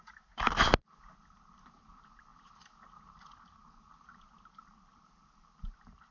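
Steady wash of water and wind around a small outrigger boat at sea, broken by one loud, short burst of noise about half a second in and a brief low knock near the end.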